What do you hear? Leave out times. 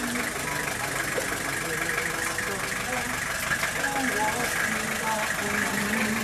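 Vehicle engine running slowly.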